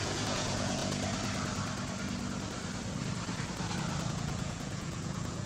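An engine running with a steady low hum.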